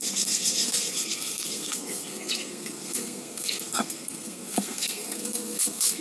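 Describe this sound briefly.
Kitchen knife cutting and scraping fresh spring onions.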